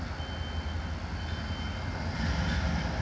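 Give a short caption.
CSX diesel locomotives rolling past, their engines running steadily.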